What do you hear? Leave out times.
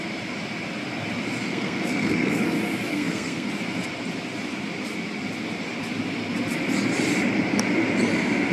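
Automatic car wash running, heard from inside the car: a steady rumble of machinery and water with a constant high whine. It swells louder a few times, with scattered light ticks on top.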